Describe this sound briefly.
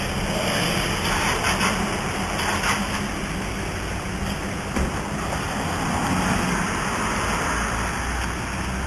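Road traffic noise.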